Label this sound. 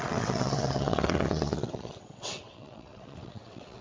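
truck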